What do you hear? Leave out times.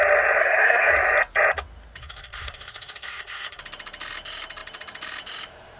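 Single-sideband voices on the 20-metre band at 14.313 MHz, heard through a Yaesu FT-857 transceiver's speaker as thin, narrow-band radio speech.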